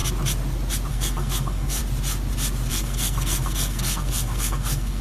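Pencil shading on drawing paper: a faint run of quick, short scratchy strokes, about three or four a second, that stop shortly before the end.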